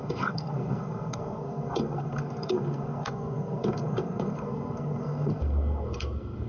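A few faint clicks and light knocks of a spatula against a bowl as whipped cream is scooped and dropped onto a cake layer. The loudest knock comes about two and a half seconds in.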